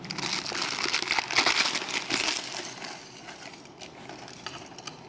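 Close handling noise: a dense run of scratching and light clicking, loudest from about half a second to two and a half seconds in, then fainter.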